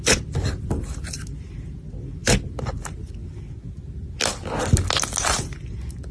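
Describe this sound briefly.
Thick slime being poked, squeezed, folded and stretched by hand, giving crisp crackling pops as air pockets burst.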